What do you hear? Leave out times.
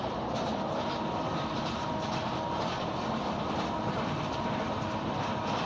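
Express passenger train running at speed, heard from inside a coach.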